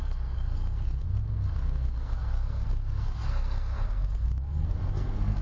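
Car driving in city traffic, heard from inside through a dashcam: a loud, steady low rumble of engine and road noise.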